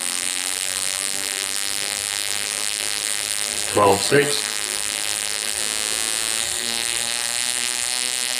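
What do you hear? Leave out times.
Spark plug on a Honda CBR125R's performance-pack ignition arcing rapidly across its gap, heard as a steady electric buzz. The firing rate is stepped up from 8,000 RPM to about 12,600 RPM.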